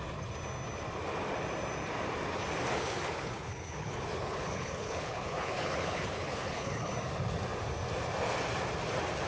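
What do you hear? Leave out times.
Heavy rain pelting a car's roof and windscreen, heard from inside the moving car, with the windscreen wipers sweeping and the car's engine and wet tyres running low underneath. A steady, loud hiss that swells a little now and then.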